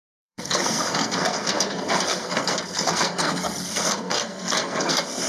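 Excavator grapple crushing and breaking a felled oil palm trunk: a dense run of cracks and crunches of splitting wood over the machine's steady running noise. It starts abruptly under a second in and cuts off sharply near the end.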